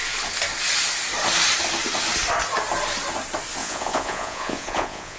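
Chopped tomatoes sizzling in hot oil among sautéed onions, the hiss strongest in the first couple of seconds after they go in, while a wooden spatula stirs and scrapes them around the metal pan with scattered small knocks.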